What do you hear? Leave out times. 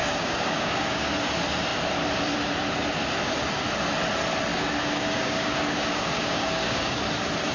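Boeing 777 airliner running steadily on the apron while being pushed back by a tug. A loud, even jet rush with a constant low hum under it.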